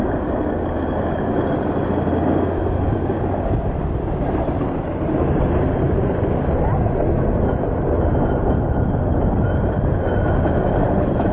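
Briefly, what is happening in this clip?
Hi-rail pickup truck running along the railroad track on its steel guide wheels.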